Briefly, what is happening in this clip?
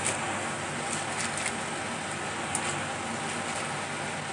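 Steady rushing sound of fish-paste and lettuce soup boiling in a pan over high heat, with a low hum underneath and a few faint clicks.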